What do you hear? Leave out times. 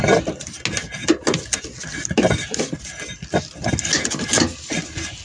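Gloved hands working plastic wiring-harness connectors loose on a hybrid battery pack: irregular clicks, taps and rustling of plastic and cable.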